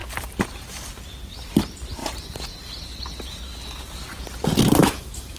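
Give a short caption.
Rocks being lifted and set in place by hand at a stony streambed: a few scattered knocks and scrapes of stone on stone.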